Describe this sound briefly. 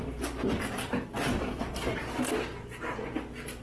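Cardboard kit boxes being handled: lifted, slid against each other and set down. The result is an irregular series of short rustles, scrapes and light knocks.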